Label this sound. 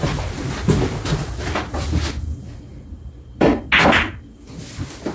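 pool balls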